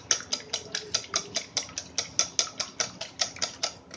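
Wire whisk beating eggs in a bowl: the whisk clicks against the bowl in a steady rhythm of about five strokes a second as the eggs are beaten fluffy.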